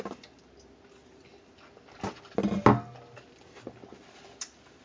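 Close-miked eating at a seafood boil: crab and shrimp shells handled, food chewed, and dishes clinking. It comes as short clicks and crunches in two clusters, right at the start and again a little over two seconds in, loudest just before three seconds.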